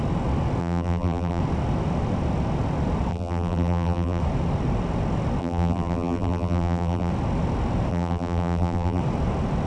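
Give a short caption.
Steady, low cockpit noise of an Airbus A320 descending on final approach, at an even level with no callouts in it.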